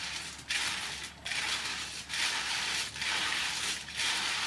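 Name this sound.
snail shells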